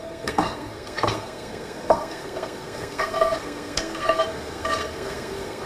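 Fried eggplant pieces scraped off a spatula into a stainless steel saucepan of braising sauce, the spatula knocking and scraping against the pot several times while the sauce sizzles over the flame.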